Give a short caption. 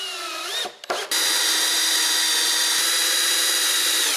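Cordless drill boring holes into hardwood pallet boards: long steady runs of the motor broken by short stop-start trigger bursts.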